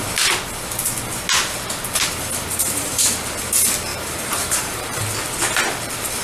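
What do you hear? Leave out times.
Plastic back casing of a Nextbook 10.1 tablet being pressed on, snapping into place with sharp separate clicks at irregular intervals.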